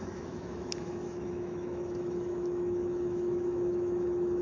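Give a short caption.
Steady mechanical hum: one constant droning tone over a low rumble.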